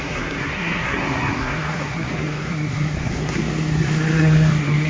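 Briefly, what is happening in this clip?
Engines running with road-traffic noise and a steady low hum.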